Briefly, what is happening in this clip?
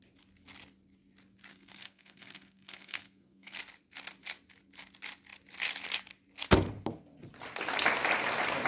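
Fast clicking and clacking of a 3x3 speedcube's layers being turned during a solve.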